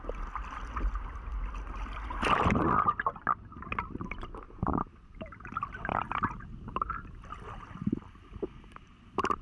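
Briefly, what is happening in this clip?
Muffled underwater gurgling and water moving against the camera housing during a freediving dive, rising and falling unevenly with a few sharp knocks.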